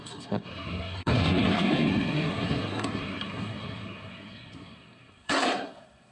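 Electric mixer grinder running, grinding soaked moong dal in its steel jar with the lid held down by hand. It starts abruptly about a second in and slowly fades. A short, loud burst comes near the end.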